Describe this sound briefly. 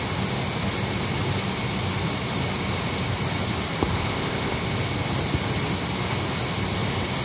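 Constant machine noise.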